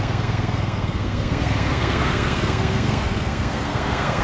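Motorcycle engine running as the bike is ridden, a steady pulsing drone that eases off a little about three seconds in.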